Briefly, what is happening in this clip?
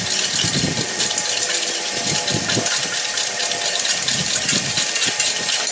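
Workshop power-tool noise in short stretches that cut off abruptly, with near-silent gaps between them.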